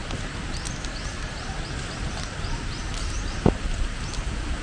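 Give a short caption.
Wood fire crackling under a frying pan of tuna shanghai, with scattered sharp pops over a steady background and small bird chirps.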